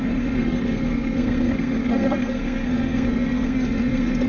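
An engine running steadily at a constant speed, an even hum.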